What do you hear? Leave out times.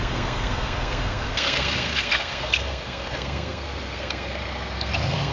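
Off-road vehicle engines running through deep snow.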